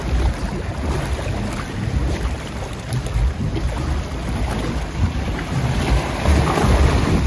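Water rushing and churning along a log flume trough around the moving boat, with wind buffeting the microphone. It grows a little louder about six seconds in.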